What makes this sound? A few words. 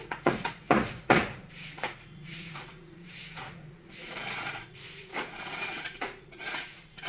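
scraping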